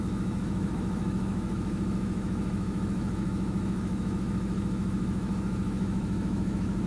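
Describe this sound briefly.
Arçelik front-loading washing machine running, its drum turning with a steady motor hum and low rumble.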